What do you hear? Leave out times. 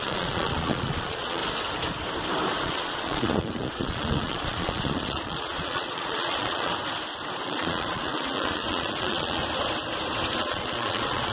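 Hurricane wind and heavy rain.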